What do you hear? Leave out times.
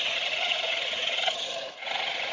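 Small DC-motor mini saw from a mini grinder set running and cutting through the plastic bodies of disposable gas lighters: a dense grinding hiss over a steady motor hum, broken off several times.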